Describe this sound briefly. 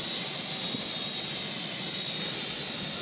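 Blade mQx micro quadcopter's brushed motors and propellers whining steadily in a hover.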